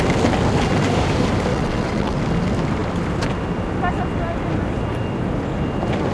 Walking in New York City (Lexington Ave)
Walking down Lexington Avenue, NYC. Sound of traffic, sirens, people walking and pushing suitcases.
Avenue, Cars, City, Field-recording, Lexington, Manhattan, New, NYC, Sirens, Street, suitcases, Traffic, Urban, York